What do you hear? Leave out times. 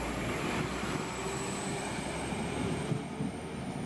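Diesel multiple unit pulling away from the platform. Its engine note rises as it accelerates.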